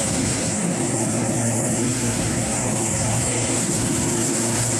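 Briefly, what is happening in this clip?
Steady street traffic noise with a low, constant engine hum from idling buses and passing vehicles.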